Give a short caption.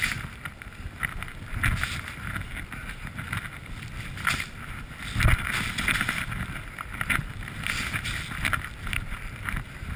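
Skis swishing through deep powder snow: an uneven hiss that swells and fades over and over, with a few sharp knocks.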